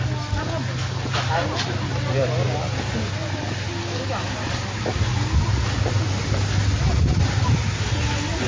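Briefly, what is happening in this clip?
Outdoor crowd ambience of background voices and splashing water, with a steady low hum.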